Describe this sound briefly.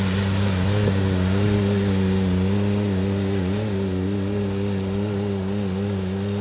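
Can-Am Maverick X3 side-by-side's three-cylinder engine running at a steady, slightly wavering pitch as it drives through a shallow river, with water splashing from its wheels.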